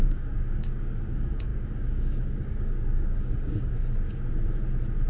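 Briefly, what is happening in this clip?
Scattered sharp plastic clicks and taps from fitting a switch button into an electric kettle's plastic handle by hand, over a steady low hum.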